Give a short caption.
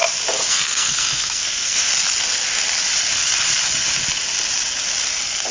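Bacon, red pepper and leeks frying in oil in a non-stick pan with a steady sizzle while a metal ladle stirs them.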